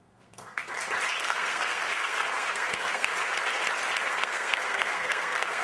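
Audience applause that breaks out a little under half a second in and then goes on steadily.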